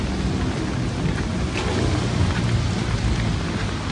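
Light rain falling on wet ground and roofs: an even hiss with scattered drop ticks over a low rumble.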